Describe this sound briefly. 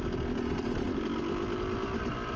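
Yamaha YZ250 two-stroke dirt bike engine being ridden, its pitch rising and falling again and again as the throttle is worked.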